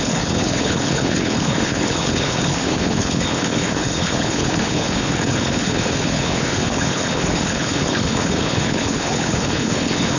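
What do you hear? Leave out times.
Seismic shot-hole drilling rig running and drilling: a loud, steady machine noise with a strong hiss.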